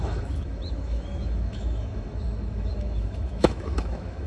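Tennis ball struck hard with a racket on a forehand: one sharp, loud crack about three and a half seconds in, followed closely by a fainter click.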